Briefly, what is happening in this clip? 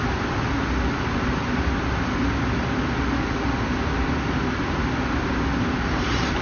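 Steady rushing noise of commercial kitchen ventilation.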